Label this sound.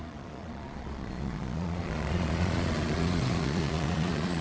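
bus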